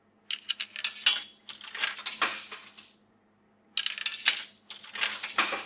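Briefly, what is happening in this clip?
Coins being fed one after another into the coin slot of a coffee vending machine.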